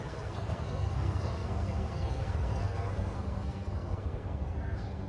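Small passenger boat under way: its motor running with a steady low hum, and water washing and gurgling along the hull.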